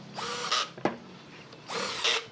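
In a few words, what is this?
cordless drill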